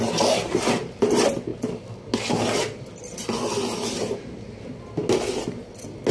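Flat steel spoon scraping and stirring stiff, crumbly rice-flour (bhajani) dough around a stainless steel pot in rasping strokes, with a few sharp metallic clinks near the end.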